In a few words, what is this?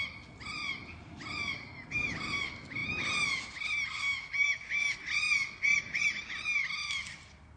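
bird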